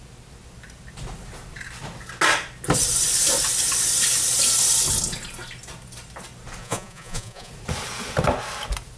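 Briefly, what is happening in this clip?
Eggs being cracked one by one against a stainless steel bowl: a series of sharp taps and cracks as the shells break and are pulled apart.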